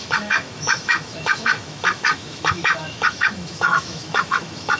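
Mallard duck quacking over and over, short calls coming mostly in quick pairs, a pair roughly every half second.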